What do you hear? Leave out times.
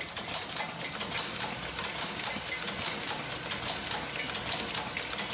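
Automatic metal zipper slider inserting machine running, making a fast, continuous mechanical clatter of rapid clicks and rattles.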